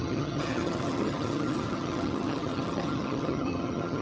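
A steady mechanical hum with an even hiss behind it, unchanging throughout, like a small electric motor or fan running.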